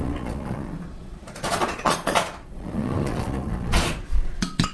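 Kitchen handling sounds: knocks and rattles of a cupboard door and dishes being handled at the counter, ending with a quick run of clicks.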